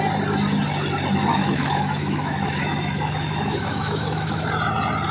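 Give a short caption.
Tractor diesel engines, a John Deere 5045D and a Massey Ferguson 246, running hard as they drive through deep paddy-field mud.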